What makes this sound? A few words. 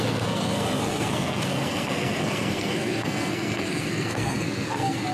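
street ambience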